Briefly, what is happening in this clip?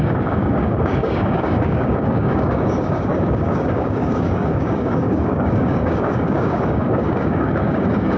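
Passenger train running at speed: a loud, steady rumble and rush of wheels and air, with wind buffeting the microphone.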